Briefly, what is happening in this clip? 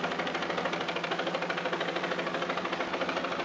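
Helicopter with a two-bladed main rotor flying low overhead: a steady rotor chop, a rapid even beat over the engine's running sound.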